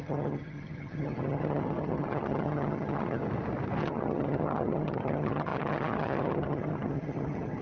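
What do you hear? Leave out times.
Wind buffeting the microphone of a handheld phone on a moving motorbike, over the bike's engine and road noise.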